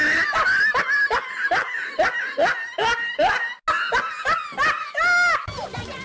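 A character laughing loudly: a rapid run of high-pitched 'ha' syllables about three a second, ending in one held, wavering note near the end.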